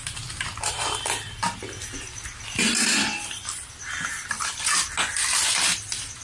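Hands rubbing masala paste into whole fish in a stainless steel bowl, with irregular wet scrapes and clinks of the steel bowl; the loudest scrape comes about two and a half seconds in.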